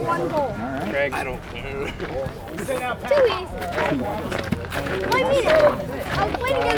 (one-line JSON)
{"title": "neoscenes: with the home team", "latitude": "42.28", "longitude": "-74.57", "altitude": "451", "timezone": "GMT+1"}